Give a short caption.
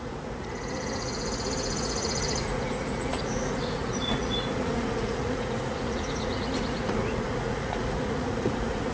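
Honey bees buzzing around an open hive, a steady low hum.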